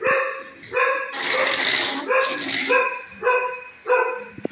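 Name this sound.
dog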